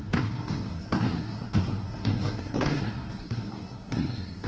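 Basketball dribbled hard on a hardwood gym floor: irregular bounces echoing through the gym, with a short high sneaker squeak about four seconds in.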